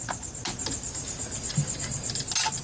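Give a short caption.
A few light, scattered clicks and taps from a screw and circuit board being worked by hand inside a vintage Yamaha CR-2020 receiver's chassis, as the board's mounting screw is loosened.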